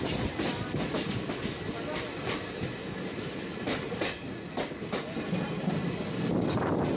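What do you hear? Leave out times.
Passenger train running along the track: a steady rumble of coach wheels on rails with many short clicks over the rail joints.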